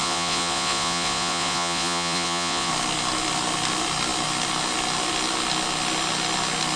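KitchenAid stand mixer's electric motor running at a steady hum, driving the grinder attachment that pushes ground meat through the stuffing tube into a natural hog casing.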